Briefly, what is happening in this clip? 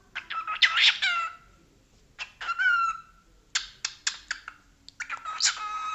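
Pet cockatiel singing.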